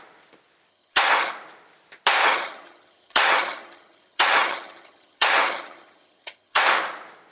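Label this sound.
pistol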